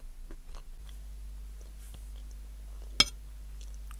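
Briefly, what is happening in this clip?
Close-miked biting and chewing of crunchy marshmallow: scattered crisp crunches and mouth sounds.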